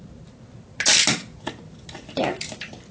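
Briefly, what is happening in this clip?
A makeup product's packaging being opened by hand.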